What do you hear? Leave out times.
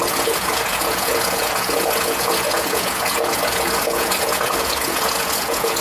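Steady rain with many close drips and splashes, and water running steadily.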